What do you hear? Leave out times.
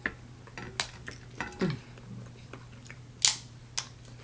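Cooked snow crab leg shells being cracked and snapped apart by hand: a few small clicks.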